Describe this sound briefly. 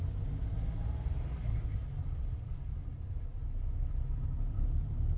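Cabin sound of a 1984 Daihatsu Hijet 1000 microvan under way: its three-cylinder engine running with a steady low rumble, mixed with road noise.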